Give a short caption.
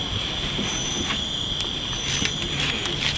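Steady, high-pitched insect trill, with scattered light clicks and rustles of flat plastic strips being worked by hand.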